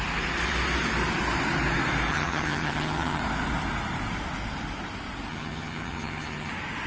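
A minivan driving past on the road. Its tyre and engine noise swells about one and a half seconds in, then fades as it moves off.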